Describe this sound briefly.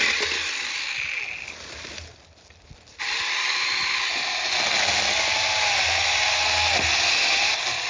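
Small electric chainsaw cutting branches in separate runs.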